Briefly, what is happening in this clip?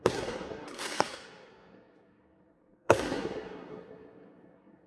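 Kripton (Pyro Diablo) "Bulldog" consumer fireworks cake firing.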